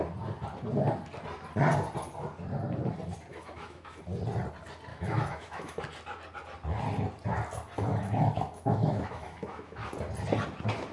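Two golden retrievers, a grown dog and a puppy, play-wrestling: rough play growls, grunts and panting come in quick, irregular bursts. It sounds fierce, but it is play, not a fight.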